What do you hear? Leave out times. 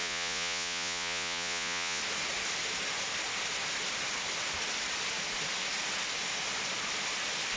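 Steady rushing of running water, like a mountain stream or small waterfall, an even hiss with no change in level.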